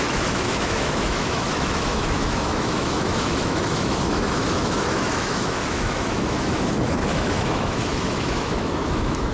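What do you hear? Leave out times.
Ocean surf washing and breaking in a steady rush, with wind on the microphone.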